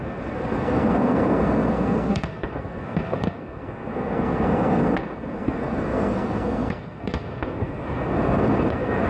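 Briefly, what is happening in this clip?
Aerial firework shells bursting in a fast sequence.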